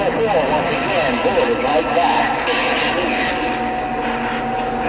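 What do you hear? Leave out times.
CB radio receiver playing garbled, overlapping distant voices coming in on skip, with warbling whistles over a steady hiss.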